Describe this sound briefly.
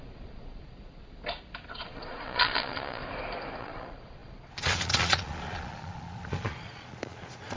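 Microfiber towel wiping and scrubbing the leather seats and vinyl door panel inside a car, faint.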